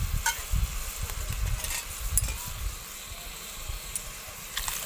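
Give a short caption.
Masala and potatoes sizzling in a metal kadhai as hot water is added and a metal ladle stirs, with scattered clinks of the ladle on the pan.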